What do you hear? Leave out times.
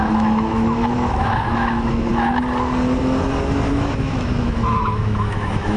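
1998 BMW E36 M3's 3.2-litre straight-six driven hard, its pitch rising and falling repeatedly as the car accelerates and slows for corners. Tires squeal in several spells through the turns.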